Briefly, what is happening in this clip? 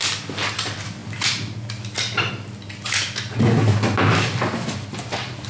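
Cardboard and small objects being handled and set down on a perforated steel welding table: scattered taps, clicks and rustles.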